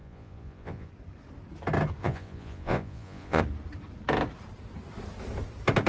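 Knocks and creaks from moving about inside a campervan's fitted cabinetry: several separate knocks, then a quick rattle of about ten clicks near the end.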